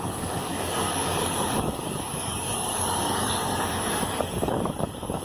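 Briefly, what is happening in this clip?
Great Western Railway Intercity Express Train passing close at speed: a steady rushing rumble of wheels on rail and train noise, with a thin high whine through most of it.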